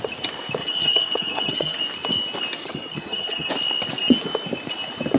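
Footsteps of several hikers walking on a forest trail: an uneven run of soft knocks, several a second. Thin, high steady ringing sits above them.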